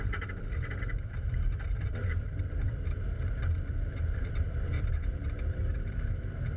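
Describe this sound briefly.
Race car engine heard from inside its stripped, roll-caged cabin on a dirt track, running with its pitch rising and falling as the revs change.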